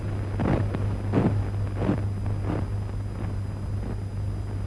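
Steady low hum and hiss of a 1930s film soundtrack, with faint, indistinct sounds recurring under it about every 0.7 s.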